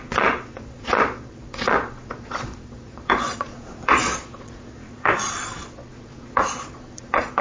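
Kitchen knife slicing jalapeños on a wooden cutting board: a series of sharp knocks as the blade strikes the board, about two a second at first, then spaced further apart.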